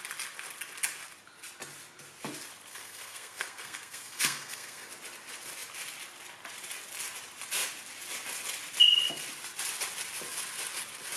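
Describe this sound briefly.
Dark wrapping paper being pulled and torn off a box by hand, rustling and crinkling in short irregular crackles.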